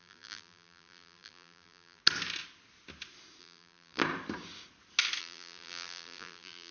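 Pliers and a small metal cord crimp knocking on a wooden workbench as the crimp is worked off a starter pull cord. There are three sharp clacks, each with a brief ring; the first, about two seconds in, is the loudest, and the others come about two and three seconds later.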